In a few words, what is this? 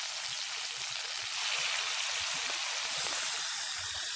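frying fish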